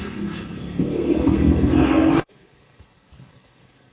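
A motor vehicle's engine, growing louder, then cutting off suddenly about two and a half seconds in.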